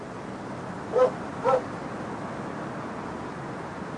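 A dog barking twice, about half a second apart, a little over a second in, over a steady background hiss.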